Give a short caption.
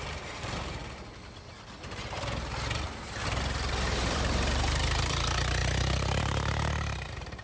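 1926 Ford Model T pickup's four-cylinder engine, fitted with a high-compression head, running as the truck pulls away and drives off.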